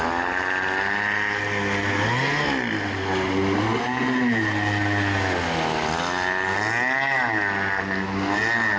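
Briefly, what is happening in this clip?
Small engine of a radio-controlled model speedboat running at speed, its pitch rising and falling again and again as it races and turns on the water.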